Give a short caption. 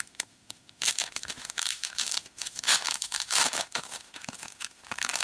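Foil wrapper of a Prestige football trading card pack crinkling and tearing as it is opened, with the cards rustling as they are pulled out.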